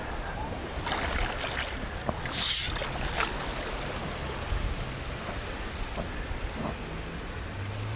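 Shallow water splashing and sloshing around wading legs and a sand scoop being worked in the bay bottom. The loudest splash comes about two and a half seconds in, with a few smaller ones about half a second in.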